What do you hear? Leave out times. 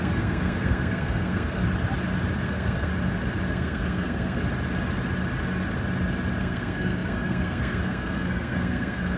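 Car engines idling in a queue at a closed level crossing, a steady low rumble, with a steady high-pitched tone throughout.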